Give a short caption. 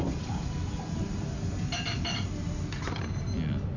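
Restaurant counter sounds: a few short clinks and knocks of glasses and dishes, some of them ringing briefly, over a steady room hum.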